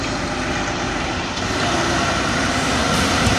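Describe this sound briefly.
Four-axle Mercedes-Benz Arocs dump truck driving slowly along a dirt track, its diesel engine growing louder as it approaches.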